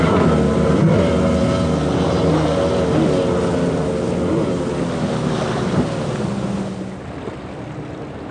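A powerboat's engines running at speed and slowly fading as the boat moves away. The engine sound drops off about six and a half seconds in, leaving a quieter wash of wind and water.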